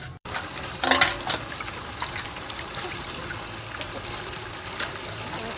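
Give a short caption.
Water splashing and trickling in a large aluminium basin as a plucked whole chicken is washed and cleaned by hand with a knife.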